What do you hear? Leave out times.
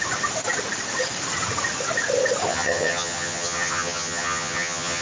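Steady rain falling on leafy trees: an even hiss with scattered faint patters.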